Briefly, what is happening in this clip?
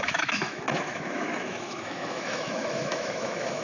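Skateboard wheels rolling on asphalt.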